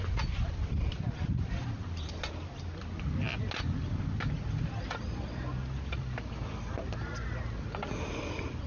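Scattered light clicks and knocks of a black plastic end cap being handled and fitted onto the end of an aluminium awning pole, over a low steady hum.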